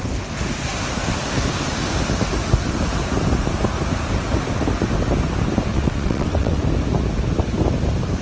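Wind buffeting the microphone over the steady wash of waves breaking and running up the beach.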